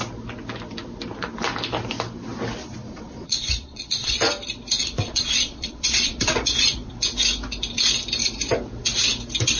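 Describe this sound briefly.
A kitchen knife chopping quickly on a wooden cutting board in long runs of sharp taps.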